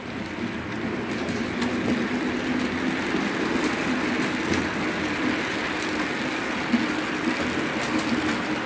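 H0-scale model freight train hauled by three ÖBB 1044 locomotive models rolling past: a steady rattle of small wheels on the rails over a low motor hum, with scattered clicks. It grows a little louder about one and a half seconds in as the wagons pass close by.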